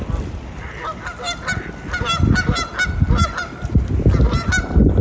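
A flock of Canada geese honking: many quick overlapping calls that start about a second in and keep going. Gusts of wind buffet the microphone underneath, the strongest near the end.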